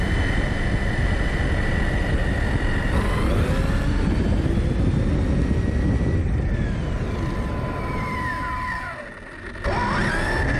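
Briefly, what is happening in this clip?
Arrma Kraton 6S RC car's brushless electric motor and drivetrain whining, heard from a camera mounted on the car, over a rush of wind and tyre noise.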